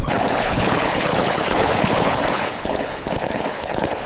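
Rapid rifle gunfire in a firefight: many shots fired in quick succession and overlapping, forming a dense continuous clatter that starts a moment in and eases slightly near the end.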